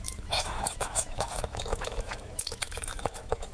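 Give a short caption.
Close-miked eating: wet, sticky chewing and lip smacks from a mouthful of thick noodles in spicy sauce, with many short sharp clicks throughout.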